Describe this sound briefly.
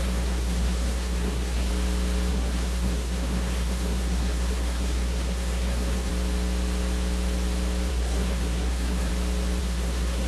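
Steady electrical mains hum, several fixed low tones that never change, under a constant hiss.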